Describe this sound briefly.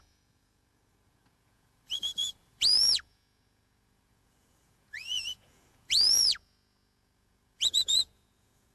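A sheepdog handler's whistle commands to his working dog.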